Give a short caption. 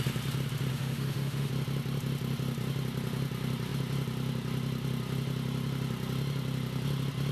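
Triumph Speed Triple's 1050 cc three-cylinder engine running through a Lextek GP1 aftermarket silencer, starting with a loud burst. It idles steadily.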